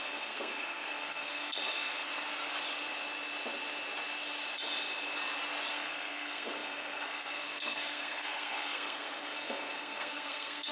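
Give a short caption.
Marchesini MA 50 automatic continuous-motion horizontal cartoner running.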